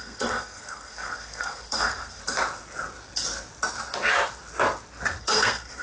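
A spatula stirring half-cooked, wet green gram (mung beans) in a nonstick pot: a quick run of short scraping and scooping strokes against the pan.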